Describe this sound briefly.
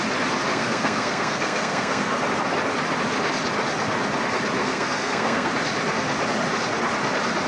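LNER A3 Pacific 60103 Flying Scotsman, a three-cylinder 4-6-2 steam locomotive, heard from its own footplate while running at speed. It makes a steady, loud rush of wheels on rail, motion and steam that does not let up.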